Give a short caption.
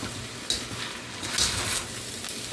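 Fried rice sizzling in a pan as it is stirred with a spatula, with several sharp knocks and scrapes of the spatula against the pan.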